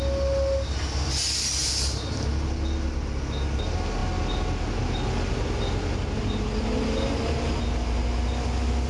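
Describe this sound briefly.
A Volvo B7TL double-decker bus under way, heard from the upper deck. Its diesel engine runs with a steady low drone, joined by the whine of the cooling fan (the 'hoover') and the ZF automatic gearbox.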